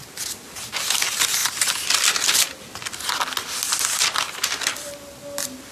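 Thin Bible pages rustling and crinkling as they are handled and turned, a quiet run of short crackles from about a second in until near the end.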